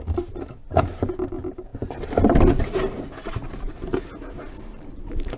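Cardboard shipping box being handled and turned over in the hands: rustling and scraping, with a sharp knock about half a second in and a louder scuffle near the middle.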